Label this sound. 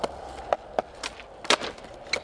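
skateboard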